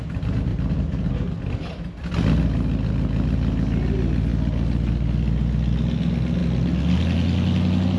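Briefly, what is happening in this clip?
A car engine running steadily close by.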